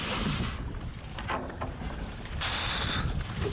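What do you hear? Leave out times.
Wind buffeting the microphone on a boat at sea.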